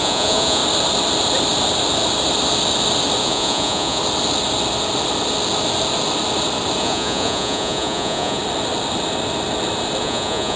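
Large mining belt conveyor machinery running: a loud, steady roar with a faint steady whine.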